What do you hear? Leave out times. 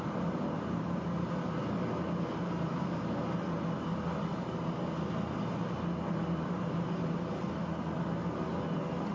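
Leonardo AW169 helicopter's twin turboshaft engines and rotors running steadily at flight idle on the pad, with a constant low hum, ready for takeoff. Heard through a building's window.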